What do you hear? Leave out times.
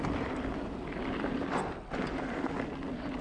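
Yeti 160e electric mountain bike riding fast down a dirt forest singletrack, heard from a camera on the rider: steady wind rush on the microphone and tyre noise on the trail. Scattered clicks and rattles come from the bike.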